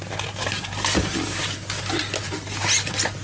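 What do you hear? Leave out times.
Cardboard charger packaging being opened and handled: the outer box flap pulled open and the white inner box slid out and set down.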